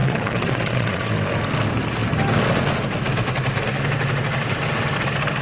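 Small piston engine of a homemade ultralight airplane running steadily on the ground, spinning its propeller, with a fast even beat of firing pulses.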